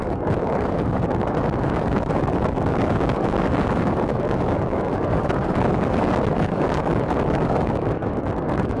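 Steady wind noise buffeting the camera microphone, mixed with the running engine of an off-road motorbike being ridden.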